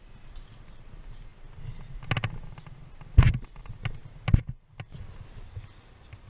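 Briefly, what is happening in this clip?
Wind buffeting the microphone as a low rumble, broken by sharp irregular knocks and clanks as the climber's gear and hands strike the steel ladder.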